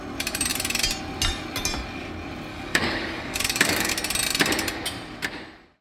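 Workshop hand-tool sounds: bursts of rapid ratcheting clicks and several single sharp metallic strikes, fading out at the end.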